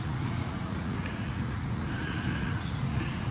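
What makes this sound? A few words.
cricket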